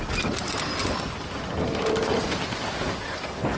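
Steady noisy hiss with scattered faint clicks, and faint high steady tones for about the first second and a half.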